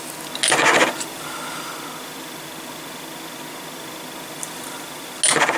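Small hard objects clinking and clattering on a workbench: two short bursts, about a second in and again near the end.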